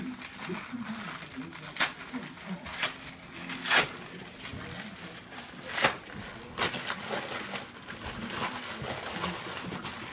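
Plastic packaging on a dog's ball launcher crinkling and crackling as it is handled, with sharp crackles at about 1.5, 2.5, 3.5, 5.5 and 6.5 seconds in.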